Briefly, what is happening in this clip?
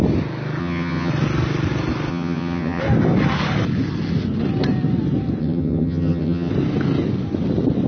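Road traffic and wind noise on a bridge.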